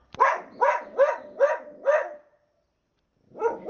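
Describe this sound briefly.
Dog barking in quick runs of three or four sharp barks, repeated over and over with short gaps.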